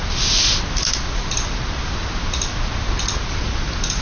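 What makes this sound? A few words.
computer mouse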